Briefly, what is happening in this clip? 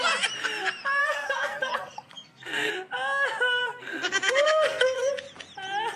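A man laughing hard and uncontrollably in high-pitched bursts of giggling, broken by short catches of breath.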